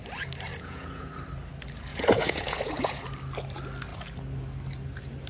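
Water sloshing and splashing as a hooked smallmouth bass is fought at the surface and brought in, with a louder splash about two seconds in.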